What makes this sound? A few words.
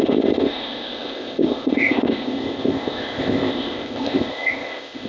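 bird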